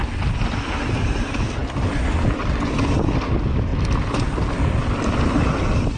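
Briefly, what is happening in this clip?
Wind rushing over the microphone during a mountain bike descent of a dirt flow trail, with a steady low rumble from the tyres and a few knocks as the bike goes over bumps.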